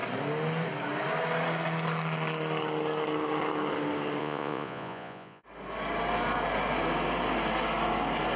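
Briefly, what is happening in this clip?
Engines of old pre-1975 classic banger racing cars running and revving, their pitch rising and falling, with tyre squeal from wheelspin.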